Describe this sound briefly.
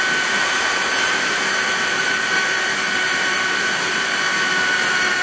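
TBRC Reflex 38 RC airplane's motor and propeller running steadily in flight, a high whine heard from the onboard camera with wind rushing over the microphone.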